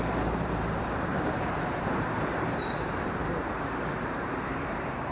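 Steady rush of road and traffic noise heard from a moving motorcycle, its engine running as it rides through city traffic.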